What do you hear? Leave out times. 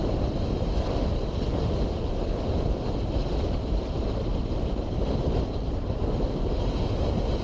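Steady wind rush on the camera microphone at highway speed, mixed with the Suzuki DR650SE's single-cylinder engine running at a steady cruise.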